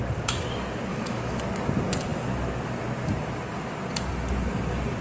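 A screwdriver working the brass screw terminals of a plastic timer terminal block, making a few short, sharp clicks spread over several seconds against a steady low background hum.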